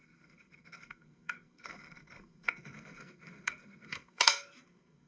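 A squeeze tube of fin backing cream being handled and pressed out onto a bass's tail fin: faint scattered clicks and scrapes, with one sharper click about four seconds in.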